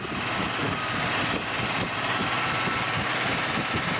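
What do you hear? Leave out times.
John Deere 7810 tractor's diesel engine running steadily under load, towing a Strautmann Vitesse silage loader wagon that is lifting grass.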